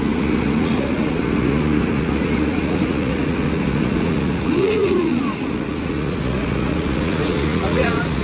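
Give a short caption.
Heavy armored vehicle's engine revving up and down as it strains to drive out of deep mud. Men's voices are heard in the background.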